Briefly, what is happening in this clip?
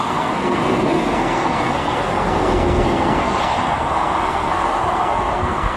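East Midlands Railway Class 158 diesel multiple unit, two units coupled, running past close by at speed.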